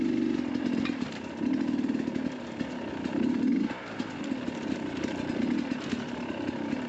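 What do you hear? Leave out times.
Sherco 300 SE Factory two-stroke enduro engine under way, held mostly on the throttle, with the throttle rolled off and back on several times.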